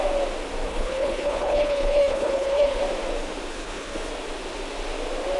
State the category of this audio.
Soundscapes > Nature